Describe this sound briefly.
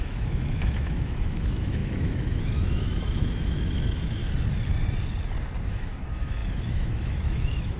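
Steady wind rumble on the microphone.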